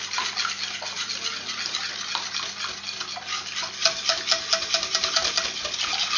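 Metal wire whisk beating a liquid chocolate-and-milk mixture in a glass dish, the wires clicking and scraping against the glass. About four seconds in the strokes quicken into a fast, even run of sharper clicks.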